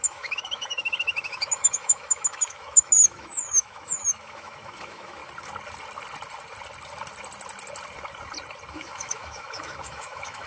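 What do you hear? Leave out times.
Kolibri ninja (Van Hasselt's sunbird) calling: scattered high, thin chirps and quick falling whistles.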